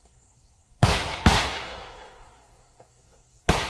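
Handgun firing in a USPSA stage: two quick pairs of pistol shots, the pairs about two seconds apart, each shot followed by a long fading echo.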